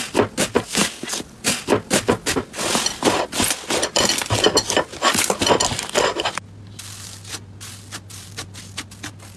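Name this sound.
slime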